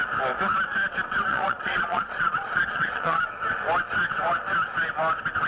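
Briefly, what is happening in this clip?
Fire department radio traffic recorded off the air: thin, muffled, unintelligible radio voices. Several times they give way to a steady buzzing tone while the channel stays open.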